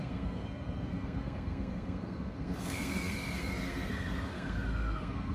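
JR 255 series electric train standing at the platform, its onboard equipment humming steadily. About two and a half seconds in there is a sudden burst of air hiss, followed by a whine that slowly falls in pitch, and a low rumble swells near the end.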